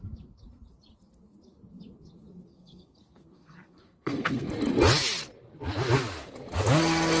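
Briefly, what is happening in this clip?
Petrol long-reach hedge trimmer running, its small engine throttled up to high revs and back down again and again as it cuts a beech hedge.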